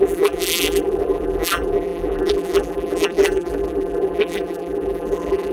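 Scattered light clicks and rustles of hands handling a new laptop's keyboard deck and lid, the sharpest about one and a half seconds in, over a steady low hum.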